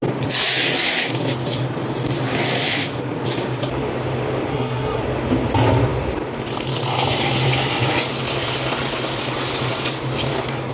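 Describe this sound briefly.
Water running from a kitchen tap into a steel sink as a plastic bowl is rinsed by hand.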